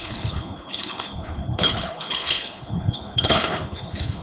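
Ice cubes clinking and clattering into a tall drinking glass as they are tipped in from a bowl, in three bursts: at the start, about two seconds in, and about three and a half seconds in.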